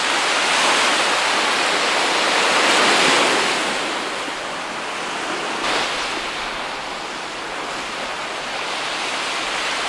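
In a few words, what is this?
waves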